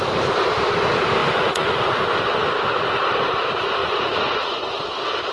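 Sea waves breaking and washing up on a sandy shore: a steady rush of surf that eases slightly near the end.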